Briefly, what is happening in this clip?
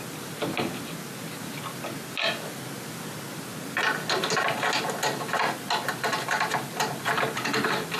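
Action screws being turned with an Allen key through an MDT hybrid chassis stock into a rifle action.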